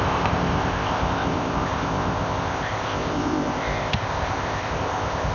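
Steady outdoor background noise with a low rumble, and one short sharp knock about three and a half seconds in.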